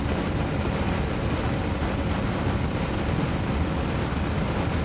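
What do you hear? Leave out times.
Audi S4 being driven hard on a race track, heard from inside the cabin: the engine runs under load with steady road and wind noise.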